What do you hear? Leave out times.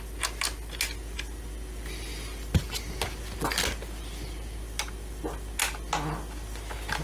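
Handling noise.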